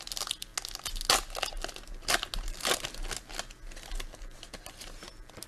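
A foil trading-card booster pack crinkling as gloved hands tear it open, in a run of irregular crackles that are sharpest in the first half.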